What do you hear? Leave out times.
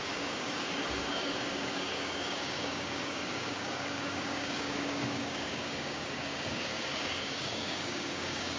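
Several robot vacuum cleaners, among them an iRobot Roomba 980, running together and sweeping paper confetti off a parquet floor. Their motors and brushes make a steady whirring hiss with a steady low hum tone through it.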